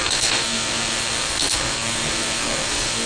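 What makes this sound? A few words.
computer mouse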